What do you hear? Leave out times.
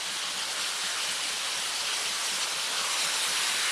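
LMS Black Five 4-6-0 steam locomotive No. 5025 drifting in slowly with a steady hiss of steam from its open cylinder drain cocks, growing louder as it approaches.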